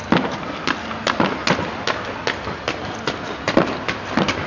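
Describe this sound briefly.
Fireworks display.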